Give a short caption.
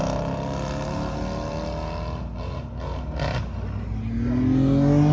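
Cars accelerating away one after another, about five in turn, each engine revving up with a rising pitch before it drops away.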